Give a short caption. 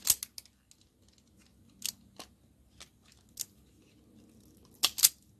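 Wire strippers clicking and snipping as insulation is stripped from the ends of the fan resistor's wires: a series of sharp clicks, several in quick pairs.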